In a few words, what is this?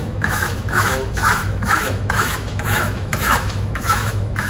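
plaster trowel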